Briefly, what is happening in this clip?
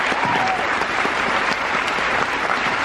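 Large audience applauding steadily after a panel answer, the clapping holding an even level throughout.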